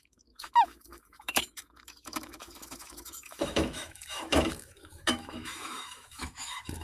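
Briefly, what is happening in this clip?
An egg dosa frying on a tawa, sizzling.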